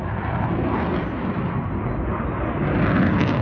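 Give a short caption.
Aermacchi MB-339 jets of the Frecce Tricolori flying overhead.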